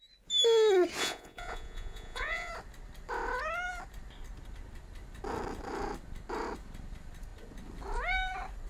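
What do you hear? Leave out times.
A run of animal calls.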